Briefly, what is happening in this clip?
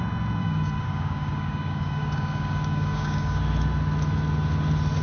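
AirDog II diesel fuel lift pump running on a direct 12-volt feed.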